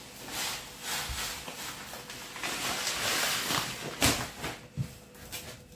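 Coarse salt pouring from a plastic bag onto pork belly in a plastic tray: a grainy hiss with the bag rustling, heaviest around the middle. A sharp knock comes about four seconds in, then a quieter rubbing as a hand spreads and pats the salt layer.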